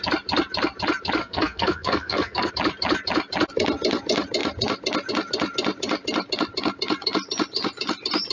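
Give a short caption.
Home-built alpha Stirling engine running.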